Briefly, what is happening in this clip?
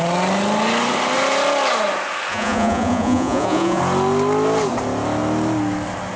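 Chevrolet Corvette C7 Stingray's 6.2-litre LT1 V8 revved through its quad-tip exhaust while standing.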